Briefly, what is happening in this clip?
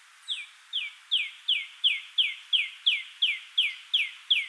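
Red-bellied woodpecker calling at its nest hole.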